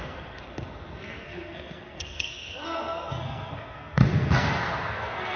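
Indoor futsal play in an echoing sports hall: a ball kicked at the start, short squeaks of sneakers on the court, and players shouting. A loud sudden impact comes a little before four and a half seconds in, with the hall ringing after it.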